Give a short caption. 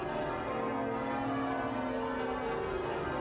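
York Minster's heavy ring of twelve church bells, cast in 1925, change ringing in full circle. The bells strike one after another in an even, unbroken rhythm as the rows descend and repeat, heard from the ringing chamber below the bells.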